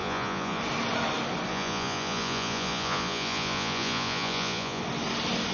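Steady machine noise with a faint low hum.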